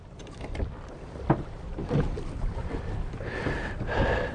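Water lapping against a boat's hull, with a few sharp knocks. Near the end comes a short, steady high whine.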